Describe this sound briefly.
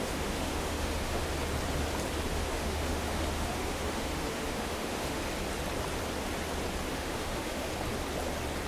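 Steady rushing of a waterfall and stream.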